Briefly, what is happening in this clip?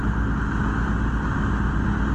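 Steady low drone of fire apparatus engines running at the scene, mixed with the constant rush of hose streams.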